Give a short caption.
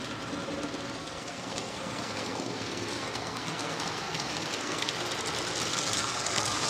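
HO scale model train running on its track: a steady rolling, clicking rattle of small wheels over the rails with a faint steady whine.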